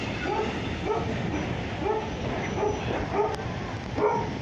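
A dog barking repeatedly, a short bark about every half second, over the steady rumble of railway coaches rolling slowly past on the track.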